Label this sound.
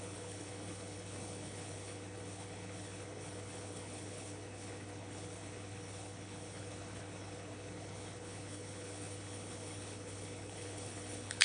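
folding knife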